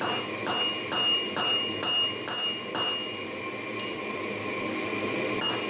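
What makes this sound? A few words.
hammer on anvil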